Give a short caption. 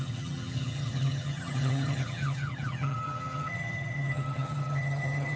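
Lamborghini Aventador V12 with an IPE exhaust idling, blipped in short revs.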